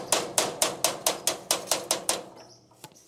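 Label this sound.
hammer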